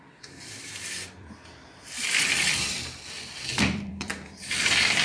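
Rustling and rubbing handling noise as the phone is moved close among the potted plants, with leaves brushing against it, in several noisy bursts and a sharp knock just before the last one.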